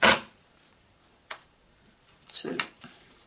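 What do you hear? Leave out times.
Craft handling sounds as satin ribbon and double-sided tape are worked by hand: scattered light rustles and clicks.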